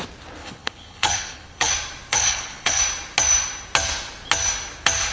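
Sledgehammer striking the steel drive cap on a sand point well pipe: eight ringing metallic blows, about two a second, starting about a second in, driving the well point down into the ground.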